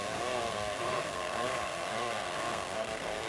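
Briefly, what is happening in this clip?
Old chainsaw ripping a hard marsawa batu log lengthwise, the engine running under load with its pitch wavering up and down.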